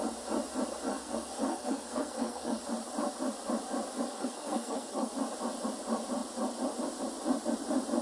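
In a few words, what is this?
steam locomotive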